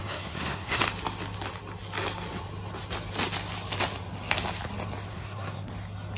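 Plastic catnip pouch crinkling and rustling in irregular short bursts as a Persian kitten paws and bites at it, over a faint steady low hum.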